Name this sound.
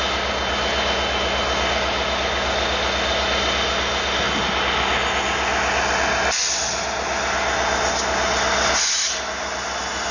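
diesel locomotive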